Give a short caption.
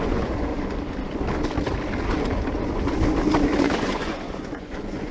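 Giant Reign E+1 electric mountain bike rolling down a dirt forest trail.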